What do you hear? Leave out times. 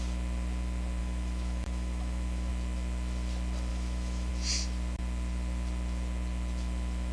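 Steady low hum with a few scattered computer keyboard key clicks as an email is typed.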